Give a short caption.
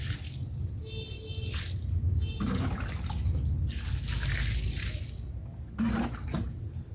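Water scooped from a bucket with a long-handled ladle and poured out in uneven splashes.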